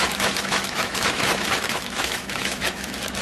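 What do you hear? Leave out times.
Clear plastic bag of fried apple slices being shaken hard, a fast, continuous crinkling of plastic with the pieces tumbling inside.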